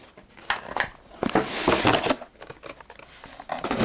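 Packaging rustling and crinkling as accessories are handled out of a cable box, with a few light clicks and a longer rustle near the middle.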